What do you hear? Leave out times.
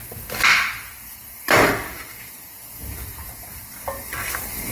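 Kitchen knife chopping apple on a plastic cutting board.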